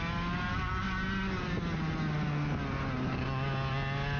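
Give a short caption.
IAME KA100 two-stroke kart engine heard onboard at racing speed.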